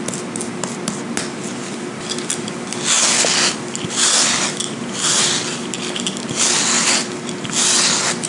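A wooden-handled hair brush drawn through thick, curly hair close to the microphone. It starts with light clicks and rustles, then from about two and a half seconds in comes a row of swishing brush strokes, roughly one a second.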